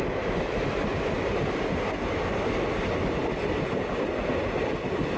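Passenger train coaches rolling past close by as the train pulls out of a station, the wheels clattering in a rapid, irregular run of ticks over the rail joints.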